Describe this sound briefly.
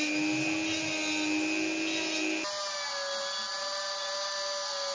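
Flexible-shaft rotary tool running with a steady whine while sanding plywood with a small sanding drum.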